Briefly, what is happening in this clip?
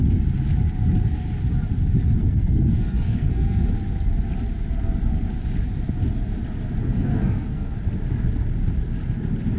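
Wind buffeting an action camera's microphone on open water: a loud, uneven low rumble that swells and drops throughout.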